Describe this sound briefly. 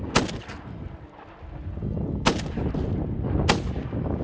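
Four shotgun shots.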